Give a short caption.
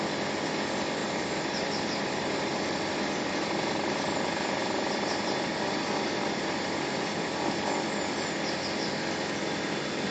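Steady background noise: an even hiss with no distinct events.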